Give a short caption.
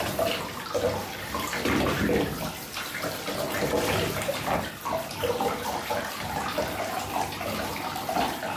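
Water spraying from a handheld shower head and splashing onto a metal front plate held over a bathtub: a steady hiss that rises and falls as the spray moves across the plate.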